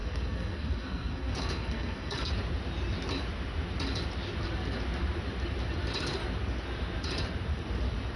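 Small hot-air Stirling engine's crank linkage clicking as its flywheel is turned by hand: short, sharp clicks at irregular gaps of about a second. The glass tubes are still warming, so the engine does not yet keep running on its own.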